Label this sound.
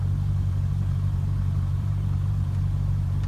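aircraft engine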